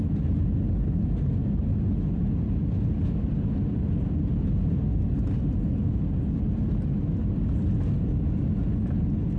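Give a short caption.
Cabin noise of an Airbus A320 on final approach: steady engine and airflow noise heard from inside, mostly low-pitched and even, with no change.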